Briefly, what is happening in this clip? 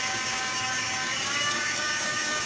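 Cyclone 250 W, 24 V bottom-bracket e-bike motor running its chain drive under throttle.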